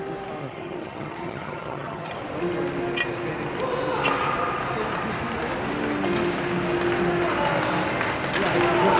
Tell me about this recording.
Olympus LS11/ Soundman OKMII binaural mics